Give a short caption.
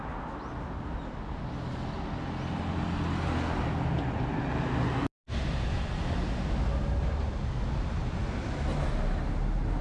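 City street traffic.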